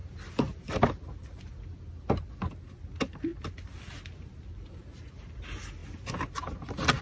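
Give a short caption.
Pomeranian chewing and gnawing a raw pork backbone: irregular crunches and clicks of its teeth on the bone.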